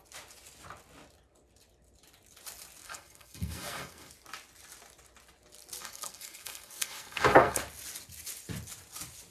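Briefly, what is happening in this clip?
Crinkling and rustling of a mylar sheet and stiff cardboard being handled at a bench.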